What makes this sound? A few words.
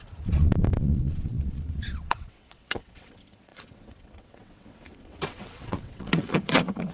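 charcoal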